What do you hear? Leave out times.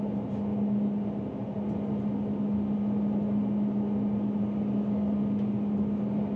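Cab noise of a Class 350 Desiro electric multiple unit running at speed.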